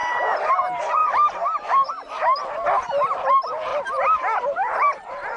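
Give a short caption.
A team of harnessed sled dogs barking together, a dense run of short overlapping calls without a break.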